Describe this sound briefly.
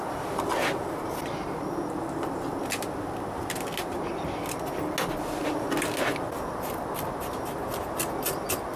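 Hands rubbing and packing casting sand into a metal flask ring on a metal tray.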